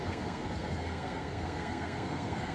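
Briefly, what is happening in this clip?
Mountain stream cascading down a rocky channel between boulders: a steady, powerful rush of water, deepest in the low range.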